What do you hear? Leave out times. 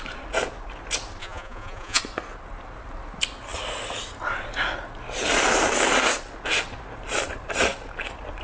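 Close-miked eating.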